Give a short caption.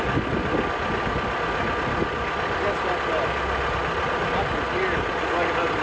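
TYM 5835R compact tractor's diesel engine idling steadily.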